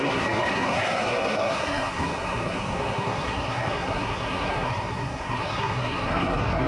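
Vintage two-stroke snowmobile engine running under way, easing off to a lower, quieter note about one and a half seconds in, then revving back up with rising pitch near the end.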